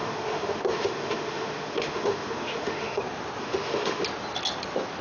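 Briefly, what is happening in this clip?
Razor knife scraping and picking leftover glue out of the lock hole in a wood-paneled door: irregular sharp clicks and short scrapes.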